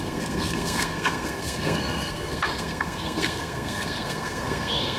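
Light clicks, taps and rustles as a rubber toothed timing belt is worked by gloved hands onto the twin camshaft sprockets of a 16-valve engine, with one sharper click about halfway through.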